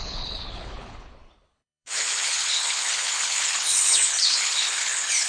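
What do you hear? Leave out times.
Forest ambience: scattered short bird chirps over a faint hiss.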